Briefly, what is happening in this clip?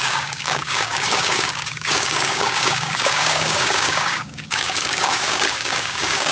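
A gritty grey block crumbling between the hands, its crunchy grains pouring and trickling into a basin of water in a continuous patter of fine clicks and splashes.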